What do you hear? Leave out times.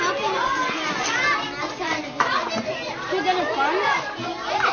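Classroom chatter: many children talking at once, no single voice standing out.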